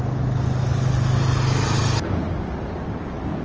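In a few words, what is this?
engine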